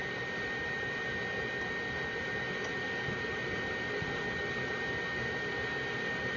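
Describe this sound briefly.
Vacuum motor switched on, spinning up into a loud, steady high whine.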